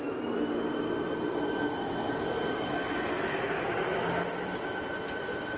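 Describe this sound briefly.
ČD class 471 CityElefant double-deck electric unit moving off.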